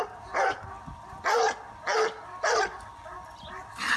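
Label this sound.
dog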